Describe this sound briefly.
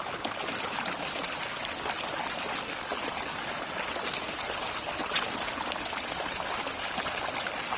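Steady running, splashing water, continuous and unchanging.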